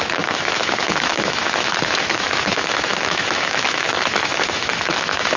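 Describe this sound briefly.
Steady patter of light rain, a dense run of small drops ticking.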